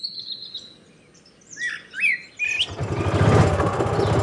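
Birds chirping with short whistles and gliding calls. About three seconds in, the steady low engine rumble of a Kawasaki Mule utility vehicle comes in as it pulls up on a dirt trail and becomes the loudest sound.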